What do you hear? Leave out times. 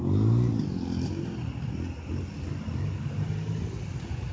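Road vehicles passing near the grade crossing.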